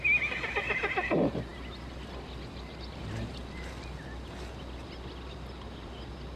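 A horse whinnying once, about a second and a half long, starting high and falling in pitch with a quavering tremble.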